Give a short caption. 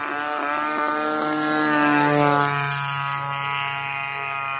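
Homemade RC airplane's grass-cutter engine buzzing in flight overhead.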